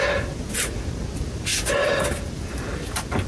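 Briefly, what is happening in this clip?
A man breathing hard and faint, catching his breath after exertion.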